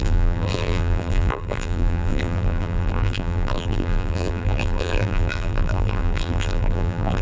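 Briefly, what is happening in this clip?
Mukbang eating sounds: chopsticks and a spoon clicking and scraping against a glass bowl of rice, mixed with chewing and biting of rice and braised pork belly, picked up close by a clip-on microphone.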